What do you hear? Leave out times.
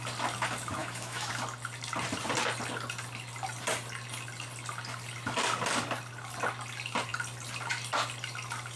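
Water dripping into an aquarium: irregular drips and small splashes, a few of them louder, over a steady low hum.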